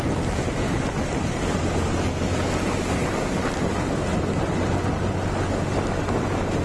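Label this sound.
motorcycle wind noise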